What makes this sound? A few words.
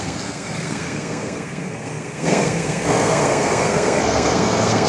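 machine noise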